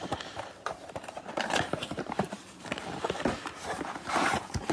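Cardboard trading-card box being handled and its flap pulled open: irregular paper-and-cardboard rustling and tearing with a few sharp clicks.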